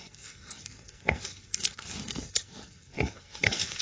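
Wild pig giving a handful of short grunts, spaced out about a second apart.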